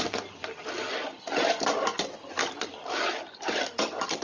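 Fingerboard tricks: an irregular run of sharp clicks and clacks as the small board's deck and trucks strike the tabletop obstacles and handrail, with brief stretches of wheel-rolling noise between.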